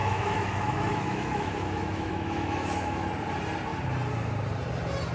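Tour bus diesel engine running steadily with a low hum, close up, with a brief hiss about halfway through.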